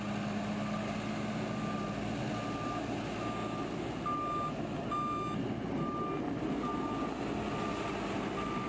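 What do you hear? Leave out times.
LiuGong 766 loader backhoe's 100 hp Perkins diesel running and revving as the machine works.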